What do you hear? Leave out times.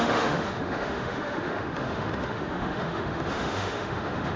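Steady rush of wind and propeller noise on a radio-controlled model airplane's onboard camera in low flight.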